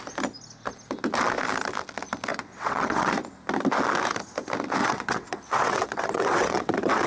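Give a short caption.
Boots crunching through fresh snow, one step after another at a steady walking pace.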